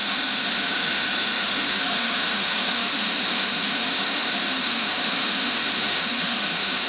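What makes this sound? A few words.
welding arc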